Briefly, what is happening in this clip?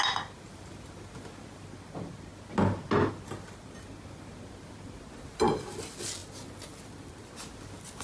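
Metal knife clinking and scraping against an amber glass saucepan as cherry sauce is scraped out onto a pancake.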